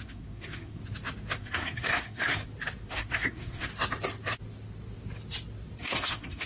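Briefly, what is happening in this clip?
Scissors snipping through the netting of a mesh stress ball: short, sharp cutting clicks in irregular clusters.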